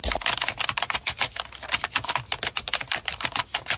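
Computer keyboard typing: a rapid, uneven run of key clicks, starting just after the beginning, as a web address is typed in.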